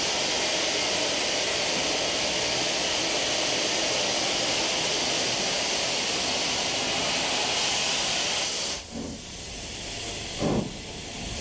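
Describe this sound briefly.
BR Standard Class 9F 2-10-0 steam locomotive working a train: a steady loud hiss of steam.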